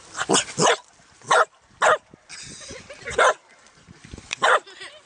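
A dog barking at a crab hidden in a rock crevice: about seven short, loud barks at irregular intervals, some coming in quick pairs.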